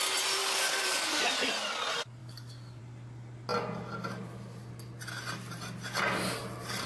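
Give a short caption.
Metal-cutting chop saw running and cutting through galvanized steel pipe.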